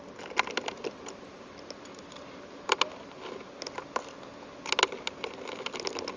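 Scattered small clicks and short scrapes of a screwdriver and bare wire ends being worked at a boat's fuse panel, as the wires are screwed down under the terminal screws.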